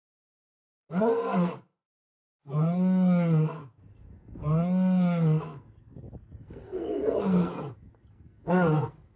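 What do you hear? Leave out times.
Male lion roaring in a bout. It gives several long, deep calls that rise and fall in pitch.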